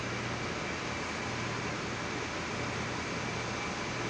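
Diesel-electric locomotive (R136) running steadily as it draws slowly into an underground station, a low even hum over a broad rumble that echoes off the enclosed platform.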